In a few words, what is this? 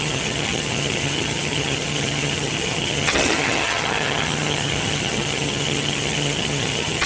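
revolver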